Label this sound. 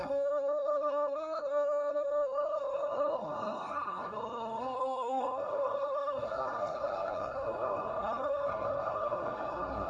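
rooster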